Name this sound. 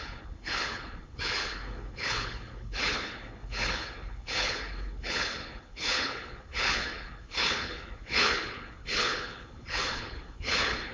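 breathing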